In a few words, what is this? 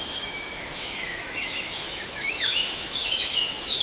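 songbird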